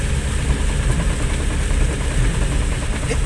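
Steady low rumble of a car driving on a wet road, its engine and tyre noise heard from inside the cabin.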